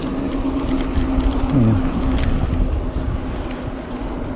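Road and wind noise on the move: a low rumbling noise with a steady hum throughout and one short falling pitch about two seconds in.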